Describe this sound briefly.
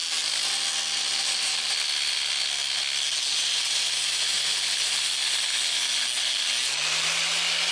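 Angle grinder cutting through a steel chain, with a steady high grinding hiss.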